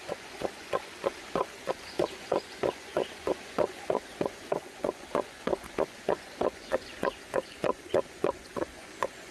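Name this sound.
meat cleaver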